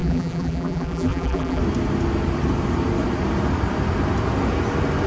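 Steady low rumble inside the cabin of an Airbus A350-900 on the ground, with a rising whine starting near the end as its Rolls-Royce Trent XWB engines spool up for takeoff.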